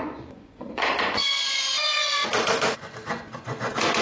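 Hand-carving on a wooden toy car body: a short pitched squeak, then a fast, even run of sharp scraping strokes as a small carving gouge cuts a groove in the wood near the end.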